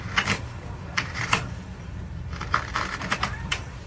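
Carving knife cutting a small wooden decoy piece by hand: a series of short, sharp shaving cuts at irregular intervals, in small clusters.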